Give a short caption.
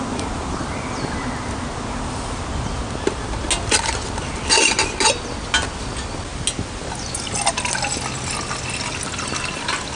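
Liquid sounds among scattered clicks and knocks.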